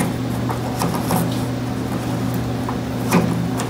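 Channel selector knob of a 1958 Zenith tube television being turned by hand, its detents giving a few faint, irregularly spaced clicks, the clearest a little over three seconds in.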